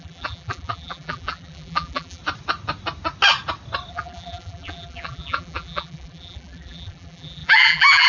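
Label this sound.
rooster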